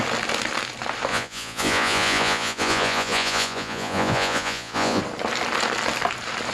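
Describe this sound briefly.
Blocks of pearly gym chalk crushed and crumbled by hand into loose chalk powder: a continuous crunching full of sharp little cracks, with several louder surges as handfuls are squeezed.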